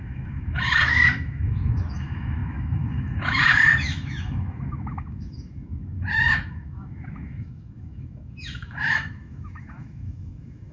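Indian ringneck parakeet giving short, harsh squawks, one every two to three seconds, with the last two in quick succession.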